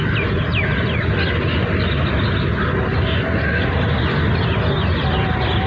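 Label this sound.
crow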